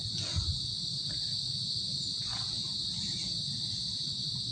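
Steady high-pitched drone of insects. There are a few faint knocks and a dull thump about half a second in from a bamboo crab trap being handled.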